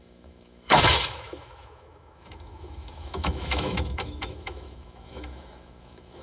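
A single deer rifle shot about half a second in, sharp with a short fading tail, that drops a whitetail buck. Softer rustling and clicks follow for a few seconds.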